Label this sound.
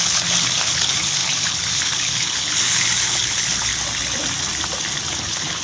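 frying meat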